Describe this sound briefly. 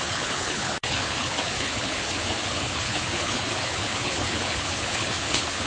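Heavy rain falling steadily on the roof, heard from inside a camper as an even, continuous hiss.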